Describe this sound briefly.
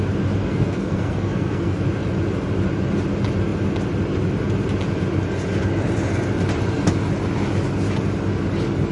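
A steady low mechanical hum, even throughout, with a few faint clicks over it.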